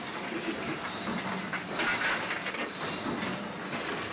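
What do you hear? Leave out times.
Bolt deforming and thread rolling machine running with its inclined chain feed conveyor: a steady mechanical clatter broken by irregular sharp metallic clicks and clanks.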